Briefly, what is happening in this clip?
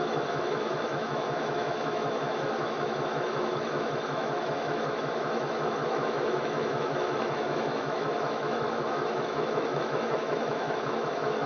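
SC2 mini lathe running with the tool cutting into a large aluminium workpiece: a steady machine whine with a fast, even hum underneath, unchanged throughout.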